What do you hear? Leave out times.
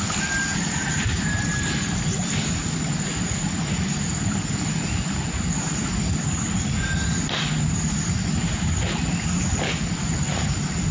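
Tropical forest ambience: a steady high-pitched insect drone over a low rush.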